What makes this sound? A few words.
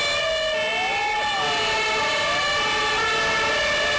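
fire engine siren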